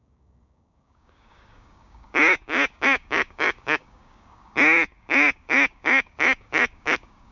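Mallard-style duck quacking: two loud series of quacks, the first of six getting shorter and quicker, the second of seven evenly spaced, in the pattern of a hen mallard's call.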